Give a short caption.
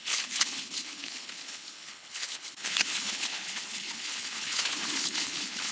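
Dry shredded bark and grass fibres being torn, twisted and crumpled by hand into a tinder bundle, crackling and rustling.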